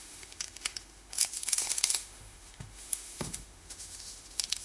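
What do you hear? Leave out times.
A foil trading-card booster pack being crinkled and torn open by hand.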